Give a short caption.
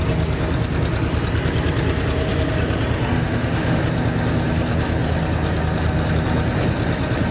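John Deere 630's two-cylinder engine running steadily under load while driving a LandPride finish mower, heard from the seat right beside the exhaust stack.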